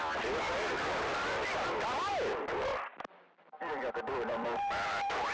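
Loud, distorted radio voices that are hard to make out, typical of CB radio traffic heard through the set's speaker. The voices break off about two and a half seconds in and return about a second later with a steady tone under them.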